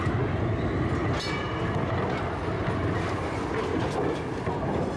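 City tram passing close by, its steel wheels clattering over the rails in a steady run of clicks and knocks.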